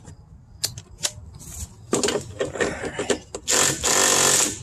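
Cordless impact driver hammering on the puller bolt in the centre of an Arctic Cat hex clutch. A few light clicks come first, then short stuttering bursts about two seconds in, then a loud run of hammering from near four seconds that stops just before the end. The hammering is driving the bolt against the crankshaft to shock the tightly preloaded clutch loose.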